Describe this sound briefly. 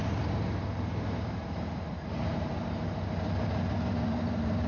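CSX ES40DC diesel-electric locomotive's GE GEVO-12 engine running as it approaches at slow speed.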